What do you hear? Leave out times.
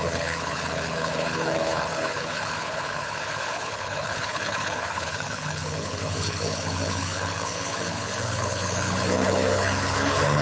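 Thrush 510P crop duster's Pratt & Whitney PT6A turboprop running as the plane taxis: a steady propeller drone with a high turbine whine.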